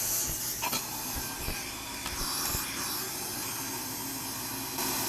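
Hot-air rework station blowing with a faint steady hiss that stops about half a second in. A few faint ticks follow as metal tweezers touch the circuit board, lifting the desoldered chip off its pads.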